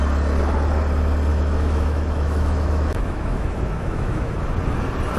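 A road vehicle driving, heard from on board: a steady low rumble under broad road noise, which turns rougher and less steady a little over two and a half seconds in.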